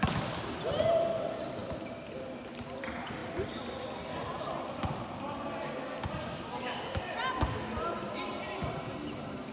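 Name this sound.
volleyball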